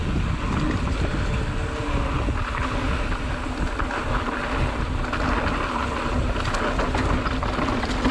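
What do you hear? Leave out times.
Wind buffeting the camera microphone as a mountain bike rides fast along a dirt trail. The tyres rumble over the ground and the bike rattles over bumps.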